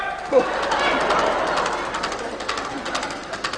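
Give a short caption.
A person's wordless, high-pitched vocal cries: several short calls that rise and fall in pitch, with a rushing noise between them.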